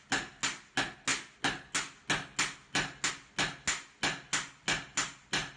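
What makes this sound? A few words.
forging hammer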